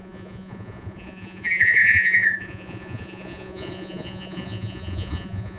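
Greater green leafbird (cucak ijo) singing: a loud, fast trill about two seconds in, then a run of quick repeated high notes.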